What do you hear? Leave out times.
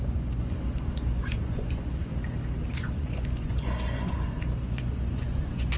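A chihuahua chewing crumbly biscuit treat pieces, with faint scattered crunches and clicks.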